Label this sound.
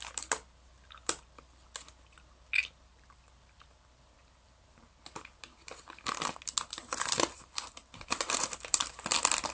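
plastic bag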